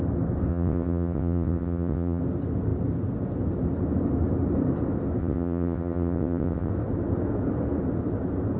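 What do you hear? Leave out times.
Cumbre Vieja volcano erupting, giving a steady, loud low rumble that goes on without a break.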